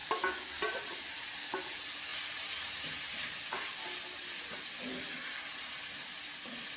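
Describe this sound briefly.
Chopped onions and grated carrot sizzling steadily in oil in a clay pot, while a wooden spatula stirs them and knocks against the pot.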